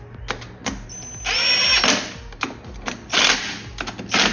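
Cordless power driver running in several short bursts as it snugs the ignition coil's mounting screws on a small lawn-tractor engine, with the coil's air gap set against the flywheel magnet.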